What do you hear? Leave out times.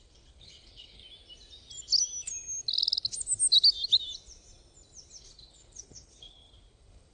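Songbird singing.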